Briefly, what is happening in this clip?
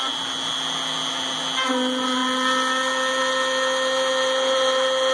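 Router spindle of a MillRight Mega V CNC machine dry-cutting an aluminum plate.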